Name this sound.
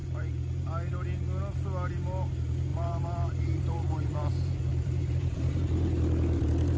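motorcycle engine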